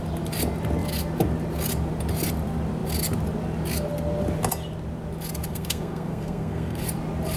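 A knife cutting through raw peeled potatoes held in the hand, with irregular crisp slicing strokes about one or two a second. The diced chunks drop into a metal pot.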